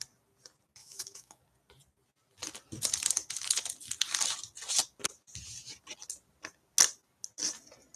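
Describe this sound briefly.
Plastic card sleeves and wrappers being handled as trading cards are put into top loaders: irregular bursts of crinkling and tearing with small clicks, separated by short pauses.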